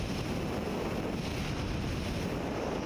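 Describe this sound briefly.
Wind buffeting the microphone of a camera on a moving vehicle, with road noise.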